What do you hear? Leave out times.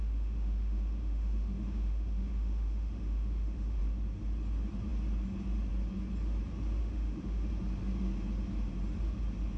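Steady running noise of a VIRM double-deck electric intercity train at speed, heard inside the driver's cab.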